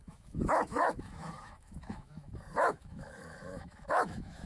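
Large Kangal shepherd dog barking five times: a quick pair, then a single bark, then another pair. These are warning barks at another female dog during a tense meeting, after she has begun growling.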